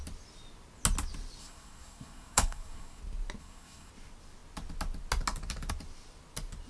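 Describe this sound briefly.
Typing on a computer keyboard: a password is keyed in at a prompt in short runs of keystrokes, with a few sharper single key presses between the runs.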